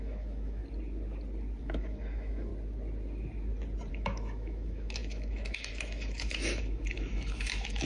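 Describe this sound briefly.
Close-up crunching and chewing of a crisp lettuce-leaf wrap.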